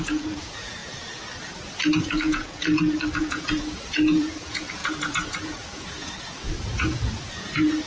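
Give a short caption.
Computer keyboard typing: faint key clicks in several short bursts with pauses between them.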